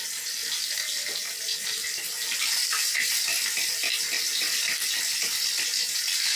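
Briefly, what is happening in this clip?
Whole fish deep-frying in hot oil in a wok.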